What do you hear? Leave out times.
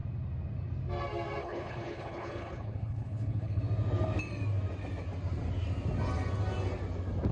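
Union Pacific SD70M diesel locomotive approaching and passing at the head of a freight train.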